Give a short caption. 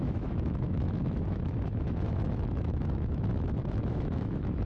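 Heavy wind buffeting and rushing on the microphone of a Honda ADV 150 scooter cruising at about 112–115 km/h, a loud, steady roar with the scooter's running noise buried underneath.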